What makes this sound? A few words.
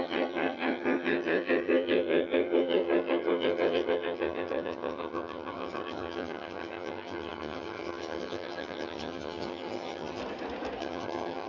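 model train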